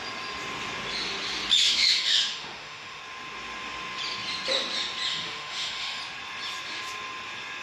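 Parrot calling: a loud burst of about three short squawks about two seconds in, then a softer run of short chirps around the middle.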